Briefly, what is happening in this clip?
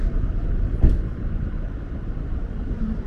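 City street traffic: cars and other vehicles going by as a steady low rumble.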